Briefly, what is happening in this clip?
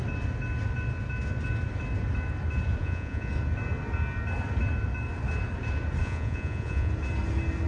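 Long freight train rolling past: a steady, dense low rumble of wheels on rail, with thin, steady high-pitched tones ringing over it.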